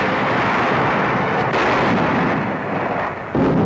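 Artillery fire and shell explosions on an old wartime newsreel soundtrack: a dense roar that sets in suddenly, eases a little, and a second blast hits shortly before the end.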